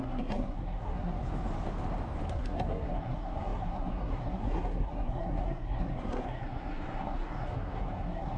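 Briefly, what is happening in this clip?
Steady rushing and rumbling noise of riding a bicycle: wind on the microphone of the bike-mounted camera and tyres rolling on a paved path.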